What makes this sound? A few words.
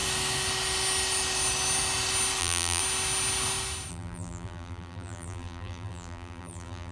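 rotary tool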